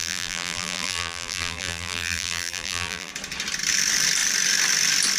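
Bicycle drivetrain with a Fichtel & Sachs Torpedo three-speed hub, turned by hand to test the gears after a new shift cable. A few sharp irregular clicks and knocks come first. From about four seconds in there is a steady whirring as the wheel spins freely. The chain slaps, but the hub shifts.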